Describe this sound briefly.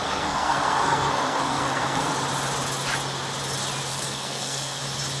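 Outdoor ambience.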